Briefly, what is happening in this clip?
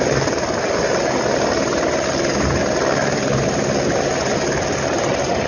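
Eurocopter AS350 AStar single-engine helicopter coming in to land: loud, steady turbine whine and rotor beat through the approach, hover and touchdown.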